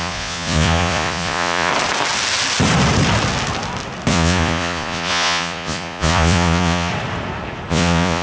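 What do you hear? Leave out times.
Aerial firework shells bursting one after another.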